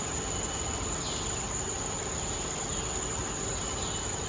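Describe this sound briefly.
Steady, high-pitched insect drone of forest crickets or cicadas.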